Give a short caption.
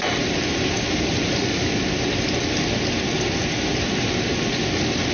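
Gar fish balls frying in shallow oil in a large pan: a steady sizzle. A few sharp taps stand out over it, the last a quick double.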